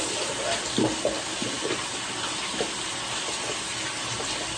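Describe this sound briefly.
Bathroom sink tap running steadily, with a few splashes in the water.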